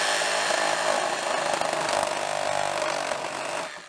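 Milwaukee cordless reciprocating saw cutting through the hard plastic body of a Power Wheels ride-on toy, running steadily, then stopping near the end.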